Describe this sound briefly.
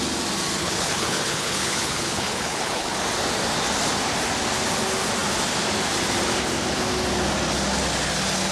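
Road traffic.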